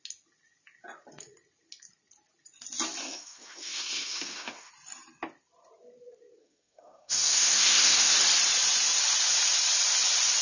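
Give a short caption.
Climbing perch (koi fish) frying in hot oil in a kadai: a sizzle. It is broken and quieter.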